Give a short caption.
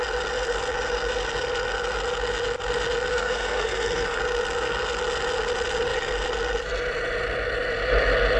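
ONA AV35 wire EDM running as it burns through titanium 3D-printed brake levers on their build plate: a steady machine hum made of several held tones, whose pitch mix shifts abruptly a few times.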